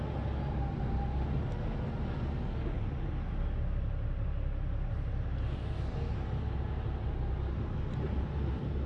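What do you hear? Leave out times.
Semi-truck diesel engine running at low speed as the truck is backed up to a loading dock.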